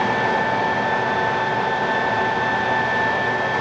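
Acer Dynamic 29 x 60G geared-head engine lathe running with its spindle turning at 53 RPM, driven by its 15 HP main motor: a steady mechanical hum with an even, high whine.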